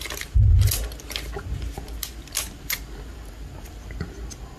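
Small sharp clicks and ticks of a metal-and-plastic phone clamp mount being handled and threaded onto a 1/4-20 camera adapter screw, with one dull thump about half a second in.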